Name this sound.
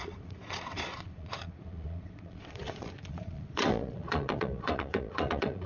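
universal joint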